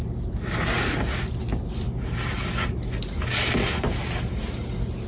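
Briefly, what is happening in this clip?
A spatula spreading thick, creamy dip in a shallow pan: faint scraping and squishing, with a few light taps against the pan.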